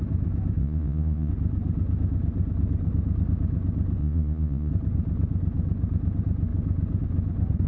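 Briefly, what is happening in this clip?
Triumph Scrambler 1200 XC's 1200 cc parallel-twin engine idling steadily at a standstill.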